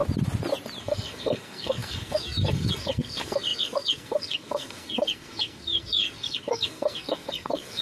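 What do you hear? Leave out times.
Chicks peeping busily in rapid, high, falling chirps, with a hen clucking in short repeated notes.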